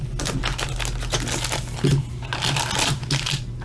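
Crinkling and tearing of packaging, with a few small clicks, as a hockey card box is unwrapped and its lid opened.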